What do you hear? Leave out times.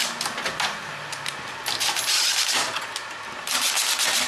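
Removing a snowmobile's battery: short bursts of clatter as a cordless drill/driver works the battery hold-down and the tool and parts are handled.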